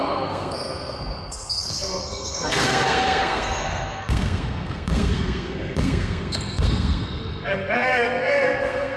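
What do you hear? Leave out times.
Basketball bouncing repeatedly on a hardwood gym floor during a game, with players' shouts and calls. It all echoes around a large sports hall.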